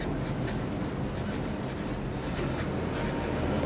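Hero 501-1 fountain pen's fude nib scratching softly across paper in short strokes as Chinese characters are written.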